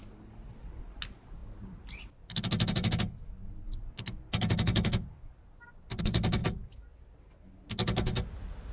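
Hand file rasping across a metal plate clamped in a vise: four strokes about two seconds apart, each a rapid chatter of the file's teeth on the metal. A few light clicks of handling come before the first stroke.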